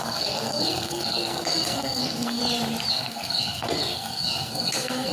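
A bird calling over and over, a short falling chirp about twice a second, with a few sharp clicks of a spoon against a steel pot as a simmering curry is salted and stirred.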